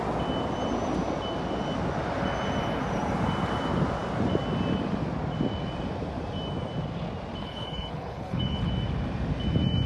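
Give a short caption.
Firefighting helicopter starting up.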